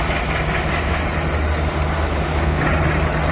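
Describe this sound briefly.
A WDM-3A ALCO diesel locomotive.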